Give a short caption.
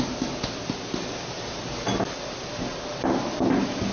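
Metal fork tapping and scraping against a glass mixing bowl as flour is stirred into a crumbly butter dough.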